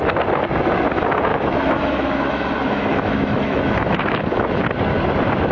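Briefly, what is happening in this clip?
Helicopter's rotor and engine as it climbs away overhead, with wind buffeting the microphone.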